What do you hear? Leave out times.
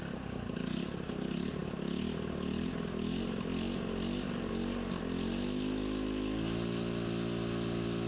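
Small single-cylinder four-stroke mini bike engine running on a piston whose crack has been patched with epoxy.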